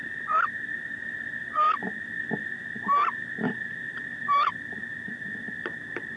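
Female wood duck calling five times, roughly every one and a half seconds, each a short call that bends in pitch. A steady high tone runs underneath, and there are a couple of dull thumps between the calls.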